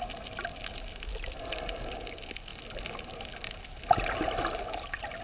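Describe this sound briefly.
Muffled underwater sound picked up by a camera in a waterproof housing: water sloshing and bubbling against the housing, with scattered thumps.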